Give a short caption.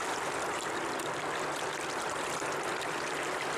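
River water washing and lapping against the shore as a steady hiss, swelling into louder splashing surges a few times. A faint steady low hum sits underneath.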